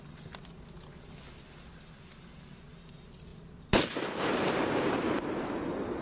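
Color Salut firework banger going off once on the ground about three and a half seconds in: a single sharp bang followed by a long echo rolling back for a couple of seconds.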